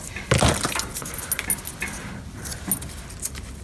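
Light metallic jingling and a few small clicks as cut card and paper pieces are handled on a worktable, the chain-link bracelet on the wrist clinking; the loudest knock comes about half a second in.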